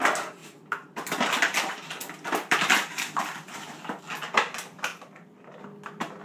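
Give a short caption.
Plastic water bottle crackling and crunching as small dogs bite and toss it about.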